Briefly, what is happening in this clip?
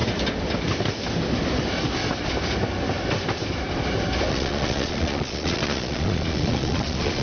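Train running along jointed track: a steady rumble of wheels on rail with clickety-clack over the rail joints.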